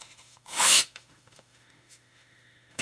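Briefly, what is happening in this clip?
Paper tearing in two short rasps.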